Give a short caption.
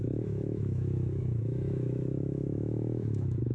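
Honda MSX 125's single-cylinder four-stroke engine running as the motorcycle is ridden, its note shifting in a few steps along the way.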